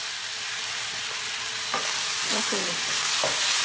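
Chopped onions and garlic sizzling in olive oil in a nonstick skillet as they begin to caramelize. From about two seconds in there are a couple of light clicks from a plastic slotted spatula stirring them.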